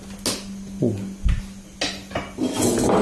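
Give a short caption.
Clicks and knocks of multimeter test probes and small objects being handled and set down on a work table, about half a dozen.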